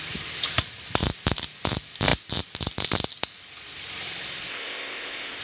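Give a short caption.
MIG welding arc crackling and spitting in several short, irregular bursts as a metal piece is tack-welded onto a steel motorcycle handlebar.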